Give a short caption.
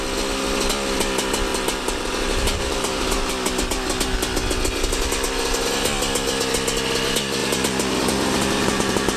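Yamaha YZ250 two-stroke single-cylinder dirt bike engine running.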